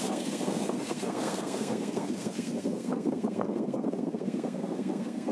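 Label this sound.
waves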